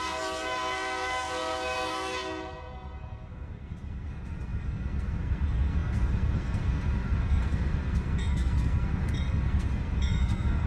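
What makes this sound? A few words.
train horn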